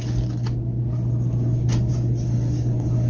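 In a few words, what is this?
trading cards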